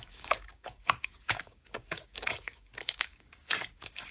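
Hands squeezing and pressing a soft pink slime, which gives off irregular sticky clicks and crackles as it is worked.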